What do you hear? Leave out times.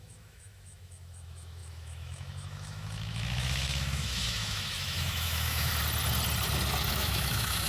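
Spacewalker II single-engine propeller plane flying low past, its engine-and-propeller note dropping in pitch as it goes by. After a cut the engine is quieter.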